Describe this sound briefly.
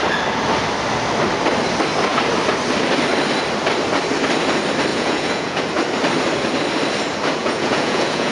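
Subway train running on an elevated steel viaduct: a steady rumble and clatter of wheels on the rails, with a faint high wheel squeal.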